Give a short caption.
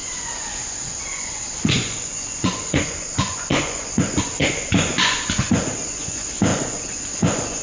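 A steady, high-pitched insect chorus of crickets or cicadas in tropical forest.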